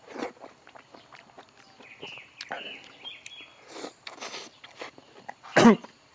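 Close-miked chewing and mouth noises from a man eating soft eggplant and other stir-fried food: wet smacks and small clicks. Near the end comes a short, loud vocal sound from the eater.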